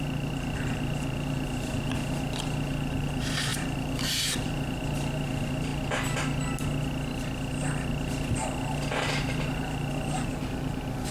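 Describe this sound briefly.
Small clicks and short scrapes of nail-stamping tools working on a metal stamping plate.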